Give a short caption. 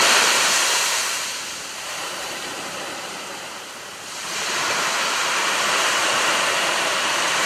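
Ocean surf on a beach.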